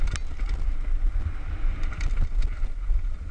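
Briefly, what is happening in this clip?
Wind buffeting a helmet-mounted action camera while a downhill mountain bike rattles over a rough, rocky dirt trail at speed.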